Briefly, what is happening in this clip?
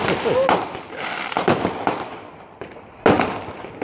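Aerial fireworks going off in quick succession: many sharp bangs, each ringing on briefly as it fades.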